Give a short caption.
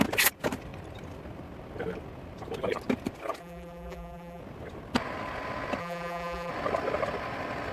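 Metal lathe running with a steady whine and scraping as the tool cuts.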